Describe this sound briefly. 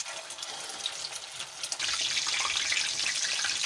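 Hot oil sizzling and crackling around egg-coated beef kebabs shallow-frying in a pan.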